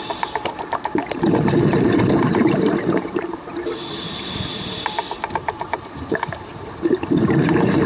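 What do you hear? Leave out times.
Scuba diver breathing through a regulator underwater: a short hiss on each inhale.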